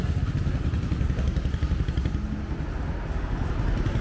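Motorcycle engine running close by, a loud, low, uneven throb, with roadside traffic.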